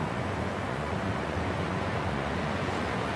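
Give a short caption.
Steady cabin noise of a jet airliner in cruise: an even, deep rush of airflow and engine noise that does not change.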